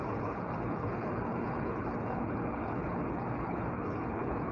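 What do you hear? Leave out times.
Inside a crowded MRT-3 light-rail car, the train makes a loud, steady rumble.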